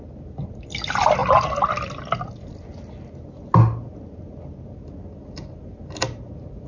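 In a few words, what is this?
water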